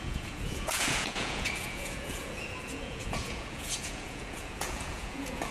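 Badminton doubles rally: rackets striking the shuttlecock in a string of sharp cracks, the hardest about half a second in. Short high squeaks from shoes on the court come in between.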